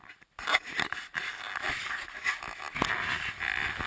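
Snowmobile riding through deep powder: its engine running under loud rushing wind noise and crackling snow spray hitting the microphone, with many sharp knocks. The noise comes in abruptly about half a second in, after a short quieter moment.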